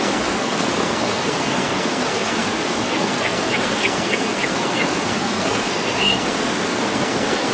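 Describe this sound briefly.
Steady rushing of a mountain river cascade.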